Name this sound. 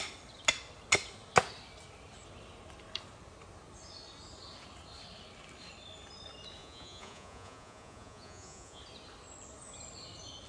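wood chopping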